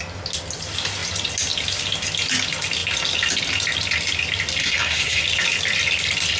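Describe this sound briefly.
Chicken frying in hot oil in a nonstick pan.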